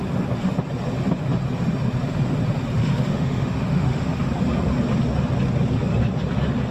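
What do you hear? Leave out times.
Narrow-gauge steam train under way, running steadily at an even level.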